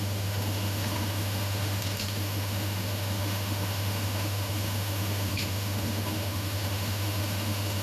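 Frying pan sizzling steadily after stir-frying clams, with a few small pops, over a steady low hum.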